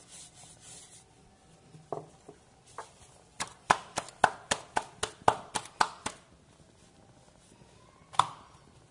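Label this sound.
rolling pin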